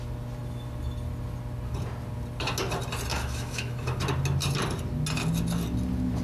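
Metal clinks and scrapes as an exhaust flange and its hardware are handled and fitted by hand onto a stainless exhaust down pipe, in scattered sharp clicks from about a third of the way in, over a steady low hum.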